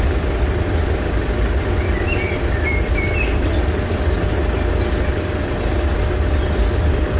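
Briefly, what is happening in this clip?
Steady low outdoor rumble with a faint steady hum, and scattered short bird chirps.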